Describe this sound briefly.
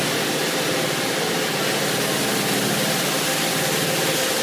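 Cleanvac BRS 320 automatic carpet washing machine running as it brushes a foamy carpet: a steady mechanical drone from its brush motors, with a constant hum and hiss.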